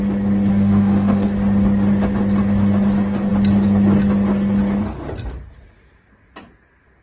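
Arçelik 7103 Y front-loading washing machine in its wash tumble: the drum motor hums steadily while the wet clothes slosh and tumble in the water. Both stop about five and a half seconds in as the drum pauses between turns, and a single click follows about a second later.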